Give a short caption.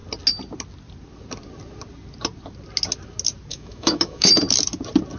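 Hand ratchet driver clicking in three short runs of quick clicks, backing the pointed screws of a gas key staking tool out of an AR-15 bolt carrier.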